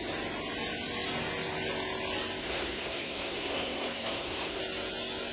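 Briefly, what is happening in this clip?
Handheld laser head stripping rust from a steel channel.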